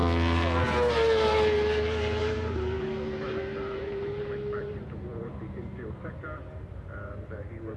Silverstone Circuit, Towcester, United Kingdom - World Superbike 2003 ... Qualifying ...
World Superbike 2003 ... Qualifying ... part one ... one point stereo mic to minidisk ...
14 June 2003, ~12:00